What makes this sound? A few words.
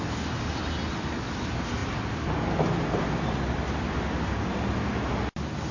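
traffic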